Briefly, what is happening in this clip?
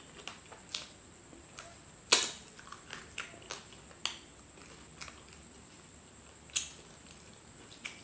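Close-up eating sounds of someone chewing fried chicken and rice.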